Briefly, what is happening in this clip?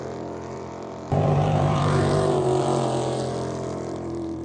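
Racing jet boat engine running hard, revving up and down as it is throttled through a sharp turn, with a rush of spraying water during the turn.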